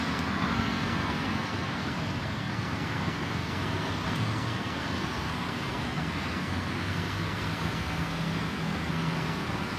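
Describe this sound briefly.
Jet engines of an Airbus A320neo (CFM LEAP-1A turbofans) climbing out overhead.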